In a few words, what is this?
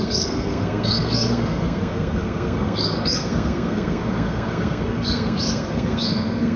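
bird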